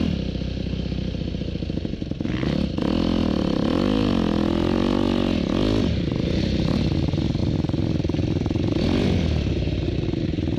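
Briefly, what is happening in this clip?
Dirt bike engine heard from on board while riding off-road, revving up and down over and over.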